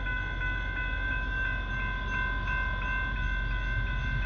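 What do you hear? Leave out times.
Freight train rumbling through a grade crossing.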